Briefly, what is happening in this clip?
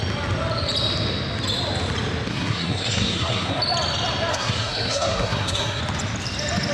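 Basketball game on a hardwood gym court: the ball bouncing as players dribble, sneakers squeaking in short high chirps, and players calling out, all echoing around the large gym.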